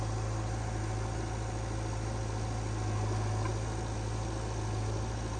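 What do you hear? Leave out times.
Diesel engines of a JCB 3DX backhoe loader and a Sonalika tractor running steadily, a loud low hum that swells and eases slightly now and then.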